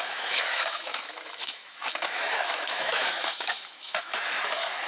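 Skateboard rolling on a concrete mini ramp, the wheel noise rising and falling as the rider rides back and forth. Over it comes a string of sharp clacks from the board and trucks striking the ramp.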